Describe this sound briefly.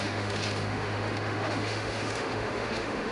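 Shallow river rushing over stones in a steady wash of running water.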